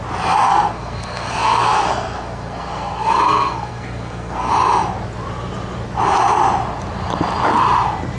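A person breathing hard in loud, gasping breaths, about one every second and a half. There is one sharp click about seven and a half seconds in.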